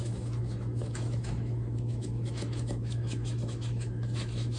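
Disinfectant wipe rubbing over a plastic GPS monitor unit, with many light scratchy handling sounds from gloved hands, over a steady low hum.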